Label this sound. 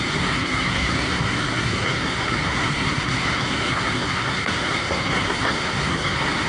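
rain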